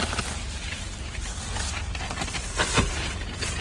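A bite into a crispy fried chicken sandwich and chewing, with paper and plastic food packaging rustling and a few short crisp crackles, over a steady low hum in the car.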